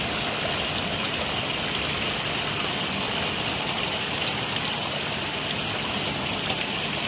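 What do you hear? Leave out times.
Steady running water from rainwater draining off the rain-soaked landslide slope. A thin high hiss holds steady above it throughout.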